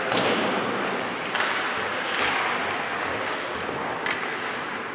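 Steady din of a stick game in progress, with about four sharp knocks spread through it.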